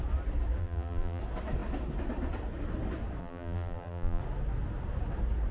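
Indian Railways sleeper coach running, heard from inside: a steady low rumble of wheels on track, with a few sharp clacks from rail joints in the middle.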